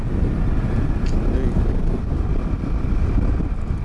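Wind buffeting the microphone over the steady running of a scooter's engine and tyres on the road while riding.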